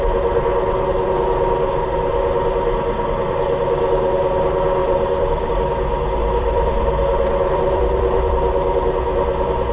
Umeå, Reklam AB Hemvagen, ventilation duct
Umeå Municipality, Sweden